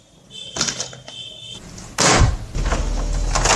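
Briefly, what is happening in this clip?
A string of separate knocks and clatters, as of small objects and books being set down on a wooden desk.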